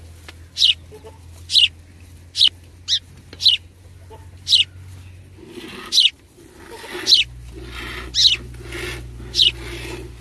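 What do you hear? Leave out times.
Cow being milked by hand into a steel bucket.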